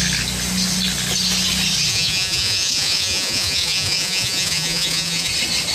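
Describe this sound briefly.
Outdoor chorus of birds chirping and insects trilling, a continuous high chatter of rapid chirps.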